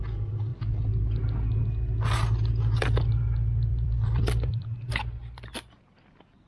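Dry, crumbly soil crunching and crackling as a hand breaks up and pulls out clods at the mouth of a burrow, with a few sharp louder cracks. A low rumble underneath fades out about four and a half to five and a half seconds in.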